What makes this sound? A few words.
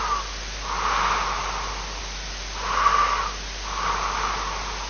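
breathing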